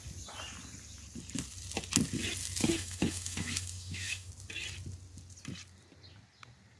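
Chopped onions sizzling in a black wok while a metal spatula scrapes and stirs them in a run of strokes that die away near the end.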